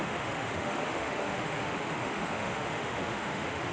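Water pouring out of a concrete sluice gate outlet and churning in the channel below: a steady, even rushing.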